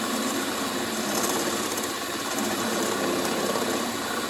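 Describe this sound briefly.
Wood lathe running with a steady motor tone while a turning tool cuts a spinning wooden bowl blank. The cutting noise swells and eases.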